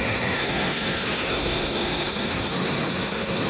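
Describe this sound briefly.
Metro-North M8 electric train slowing into a station stop.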